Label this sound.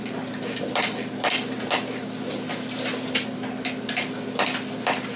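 milking machine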